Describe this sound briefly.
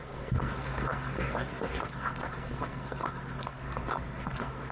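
A standard poodle licking her newborn puppy clean.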